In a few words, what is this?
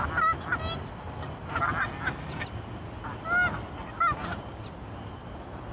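goose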